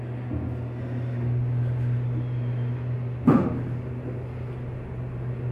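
Hydraulic elevator cab running up between floors, with a steady low hum of the machinery throughout. A single sharp knock comes about three seconds in.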